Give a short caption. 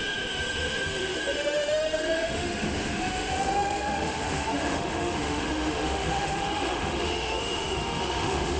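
Keikyu electric train pulling out of an underground station: a rising whine from its traction motors climbs in pitch as it accelerates, over the rumble of wheels on the rails.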